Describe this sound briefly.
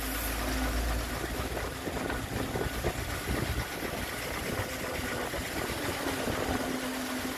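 Diesel engines of a truck-mounted concrete boom pump and transit mixer trucks running during concrete pumping.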